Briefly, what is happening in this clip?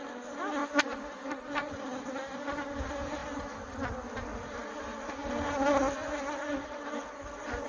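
Honeybees buzzing at a hive entrance: a continuous hum that swells and fades, with a few brief clicks. The bees are mobbing an intruding death's-head hawkmoth.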